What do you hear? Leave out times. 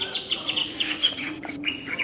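Birds chirping in the trees.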